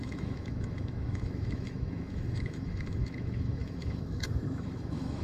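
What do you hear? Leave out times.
Steady low rumble of wind and boat noise.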